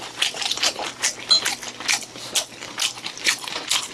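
Close-miked chewing of a mouthful of food, a string of short wet smacks and clicks about two or three a second.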